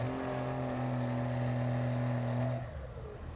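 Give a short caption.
Diesel pickup truck engine held at high revs under load while pulling the sled.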